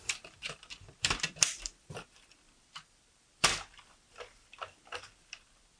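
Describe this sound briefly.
LEGO Technic plastic parts clicking and snapping together as a model is assembled by hand: irregular sharp clicks and light clatters.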